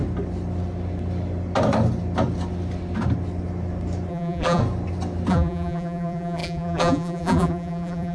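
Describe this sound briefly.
Aluminium drink cans and a glass bottle set down one at a time on a glass refrigerator shelf.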